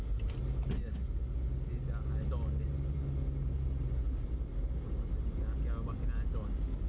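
Car driving on a road, heard from inside the cabin: a steady low engine and road drone.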